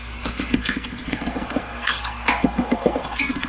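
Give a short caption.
Two metal spatulas chopping Lotus Biscoff cookies into cream on a steel rolled-ice-cream pan: quick clicking taps of the blade edges on the metal, with scraping as the mixture is spread flat.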